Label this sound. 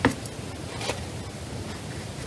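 paintbrush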